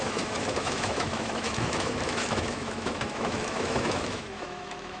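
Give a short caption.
John Deere 650K crawler dozer's diesel engine running as its blade shoves a pickup truck into a pile of scrap wood and sheet metal.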